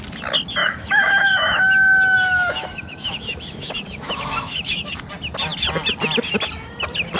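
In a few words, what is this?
rooster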